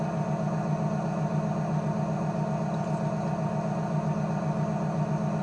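Electric potter's wheel motor running at a steady speed, a constant hum.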